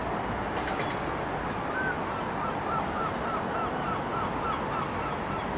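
A gull calling in a long run of short, yelping notes, about four a second, starting about one and a half seconds in and lasting some four and a half seconds, over a steady background rumble.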